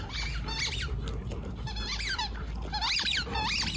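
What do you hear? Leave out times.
A dog whining in repeated high-pitched squeaky whines that rise and fall in pitch, in two bouts.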